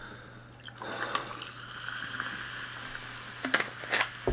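Sparkling water poured from a plastic bottle into a highball glass of ice, with a steady fizzing hiss. Near the end come a few plastic clicks as the bottle is capped and one sharper knock.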